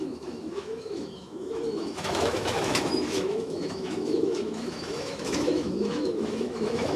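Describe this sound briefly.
Several homing pigeons cooing in their loft, a continuous overlapping low warble, with short rustles now and then.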